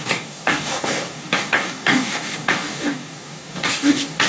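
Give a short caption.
Chalk writing on a blackboard: short taps and scratching strokes in irregular clusters, with brief pauses between groups of strokes.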